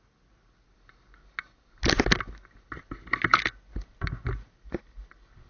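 Paraglider touchdown in dry scrub and dirt: a burst of crunching, scraping and thumping impacts from about two seconds in, then a few separate knocks as it settles, picked up close on the pilot's own camera.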